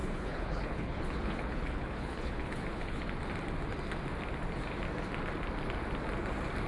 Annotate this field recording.
From Square, Then go into the Airport Terminal, Walking in Airport Terminal